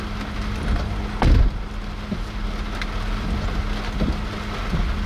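Wind rumbling on the microphone over a steady low hum, with one loud, short thump about a second in.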